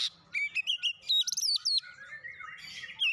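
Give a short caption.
Oriental magpie-robin singing: loud phrases of quick, varied whistled notes that glide up and down in pitch, with short pauses between phrases.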